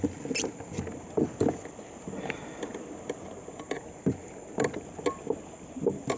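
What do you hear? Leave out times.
Irregular clicks, knocks and rustles of gear being handled close to the microphone among loose rocks.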